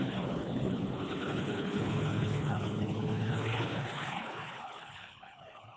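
A motor vehicle passing on the road, its engine hum loud for about four seconds and then fading away.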